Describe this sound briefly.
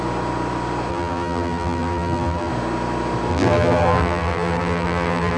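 Engine lathe running under power while a single-point threading tool cuts a screw thread, several passes each deeper.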